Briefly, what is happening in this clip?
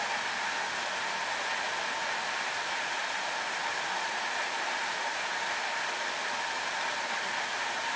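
Steady rush of flowing water.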